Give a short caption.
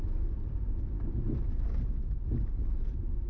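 Mercury Mountaineer SUV driving, heard from inside the cabin: a steady low rumble of engine and tyres, with a few short knocks scattered through it.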